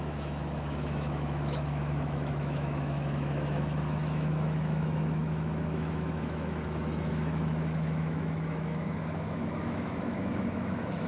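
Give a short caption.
Komatsu D155A bulldozer's six-cylinder diesel engine running steadily with a deep hum.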